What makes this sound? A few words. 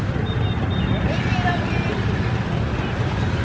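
ambient noise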